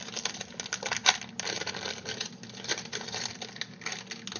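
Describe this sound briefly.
Thin plastic being crinkled and crumpled in the hands.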